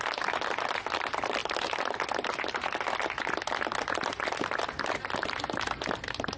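A small crowd applauding: many hands clapping together in a dense patter.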